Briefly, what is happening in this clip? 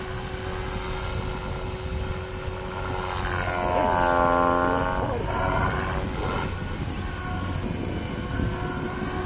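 Align T-Rex 500 flybarless electric RC helicopter in flight: a steady whine from its electric motor and rotor.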